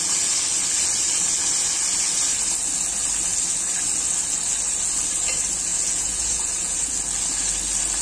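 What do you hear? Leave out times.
Chicken wings frying in hot oil in a wok: a steady, even sizzle.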